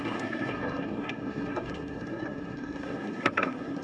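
Small Tohatsu outboard motor idling steadily while trolling, with water splashing and trickling around the boat. Two sharp knocks come near the end.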